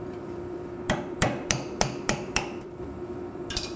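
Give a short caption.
Hammer striking a pin punch to drive 5/32 roll pins out of a gearbox's screwdriver chucks.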